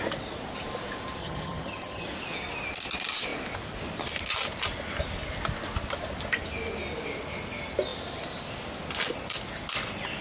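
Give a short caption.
Scattered sharp clicks and knocks as ingredients are added by hand to a clay cooking pot.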